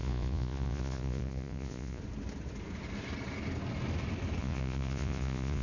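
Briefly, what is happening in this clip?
Water jets from a PDQ ProTouch touch-free car wash hitting the car's roof and windows, heard from inside the cabin as a dense hiss over a low rumble.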